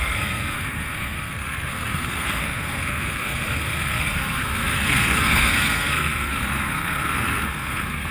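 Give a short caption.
Steady rush of wind over the microphone of a paraglider's helmet or harness camera in flight, swelling and easing a little.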